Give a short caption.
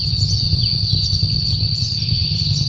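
Sparrows chirping in a dense, continuous chatter over a steady high-pitched whine.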